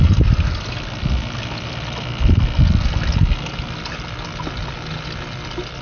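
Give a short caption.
Water trickling steadily through a hydroponic system's PVC grow pipes.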